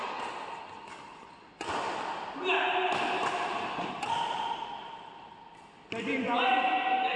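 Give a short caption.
Badminton rally in a large echoing hall: a few sharp racket-on-shuttlecock hits, each ringing on in the hall's reverberation, with players' voices calling out.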